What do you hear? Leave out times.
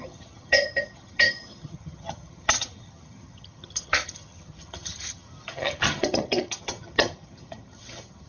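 Metal clicks and clinks of a socket wrench and loose bolts while parts are unbolted from a Briggs & Stratton lawnmower engine.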